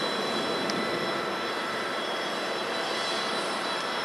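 Steady jet turbine noise: an even rush with several high, steady whining tones.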